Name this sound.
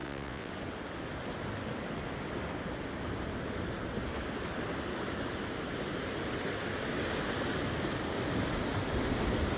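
ocean surf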